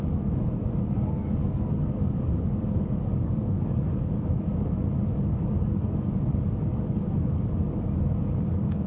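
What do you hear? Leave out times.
Cabin noise of an Airbus A319 on final approach: the steady, loud rumble of the engines and airflow heard from a seat by the wing, deep and even, with a low hum that holds steady.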